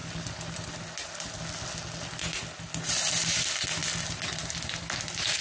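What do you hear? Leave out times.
Wheat unniyappam frying in oil in a multi-cup unniyappam pan.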